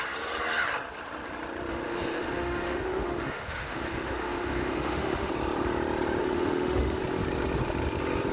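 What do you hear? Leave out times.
Small gasoline engine of a motorized bicycle running under way, its buzz rising and falling in pitch with the throttle, over a rough rumble of wind on the microphone.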